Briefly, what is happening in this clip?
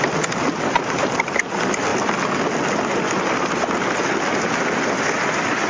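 Hailstorm: hail and heavy rain pelting down in a dense, steady patter with scattered sharp ticks.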